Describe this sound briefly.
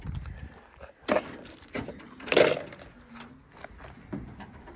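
A handful of sharp metallic clinks and knocks from hand tools and loose hardware as a dirt-track race car's body panels are unbolted.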